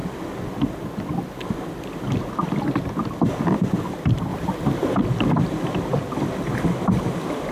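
Sea water lapping and splashing against a sea kayak as it is paddled: many small irregular splashes and drips over a low wash, busier from about two and a half seconds in.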